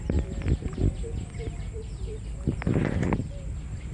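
Outdoor ambience with a bird calling in a quick repeated series of short notes. Over it come a few sharp clicks and a short rustle about two and a half seconds in, from the bait being handled over a plastic sack.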